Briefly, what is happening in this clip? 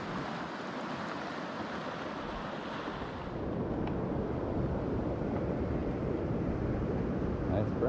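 Fast river water, running high with runoff, rushing over rocks in a steady, even rush.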